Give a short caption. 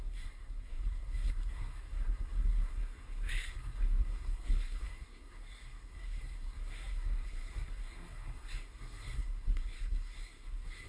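Wind buffeting a worn action camera's microphone as a rider descends a steep snow slope.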